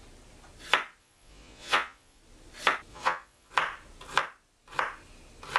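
Chef's knife cutting daikon radish into matchsticks on a wooden cutting board: about nine slow, uneven strokes, each ending in a sharp knock of the blade on the board.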